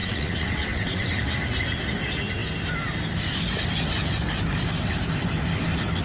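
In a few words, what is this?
gull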